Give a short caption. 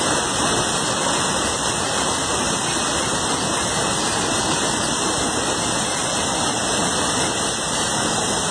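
A waterfall in flood after hurricane rains, pouring with a loud, steady rush of noise.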